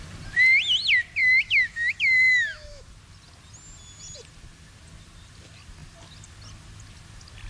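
A man whistling a short phrase in an old whistled code language, a signal of greeting: a run of loud swooping, rising-and-falling notes lasting about two seconds, starting about half a second in. Afterwards only a low steady outdoor rumble with a few faint high chirps.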